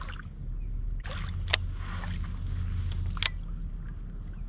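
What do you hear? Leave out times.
Wind rumbling on the microphone at the water's edge, with water lapping and a dozen or so scattered sharp clicks.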